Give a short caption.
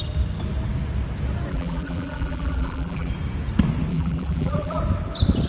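A basketball bouncing and being dribbled on a hardwood gym floor, with irregular thuds that echo in a large hall.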